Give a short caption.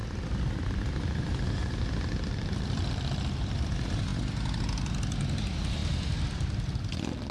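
A procession of motorcycles, mostly cruisers and touring bikes, riding slowly past one after another, their engines making a steady, continuous rumble.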